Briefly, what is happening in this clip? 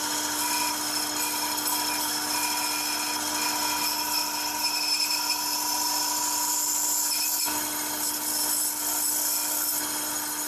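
Bandsaw running and cutting through a wooden block, a steady machine hum under the blade's cutting hiss, which changes several times as the wood is fed and turned.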